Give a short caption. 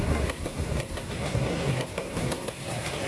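D13E diesel-electric locomotive hauling a freight train past.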